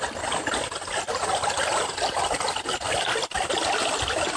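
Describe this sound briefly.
Shallow river water trickling over stones at the edge of the shore ice, a steady busy patter of small splashes.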